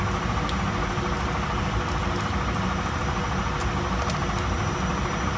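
A steady low rumbling hum with a few faint steady tones, under the quiet stirring of a thick chilli sauce with a spatula in an enamelled cast-iron pot.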